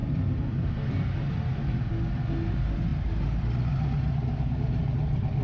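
A vehicle engine running steadily, a low rumble with no clear rise or fall.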